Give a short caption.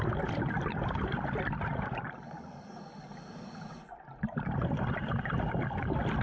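Scuba diver breathing through a regulator underwater.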